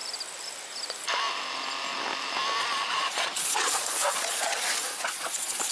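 A dog whining in one long, slightly wavering high note for about two seconds. This is followed by a run of irregular clicks, knocks and scuffles, one of them loud, as the dogs play at close range.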